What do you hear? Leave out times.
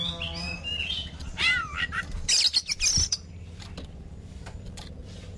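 Oriental magpie-robin (kacer) singing: loud, sharp whistles that sweep steeply down in pitch, about four of them.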